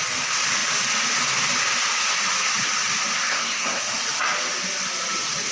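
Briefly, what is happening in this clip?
Onions frying in hot oil in a pan, a steady sizzle.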